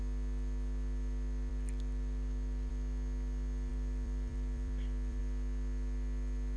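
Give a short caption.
Steady electrical mains hum, a low buzz with evenly spaced overtones, with a few faint ticks.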